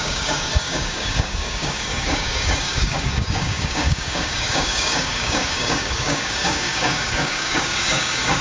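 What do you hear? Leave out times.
Steam locomotive working, with a steady hiss of steam that grows gradually louder.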